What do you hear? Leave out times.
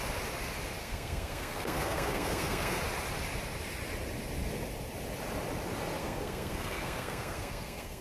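Ocean surf washing onto a beach in a steady rush.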